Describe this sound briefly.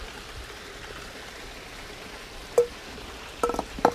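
Steady trickling water from a garden water feature.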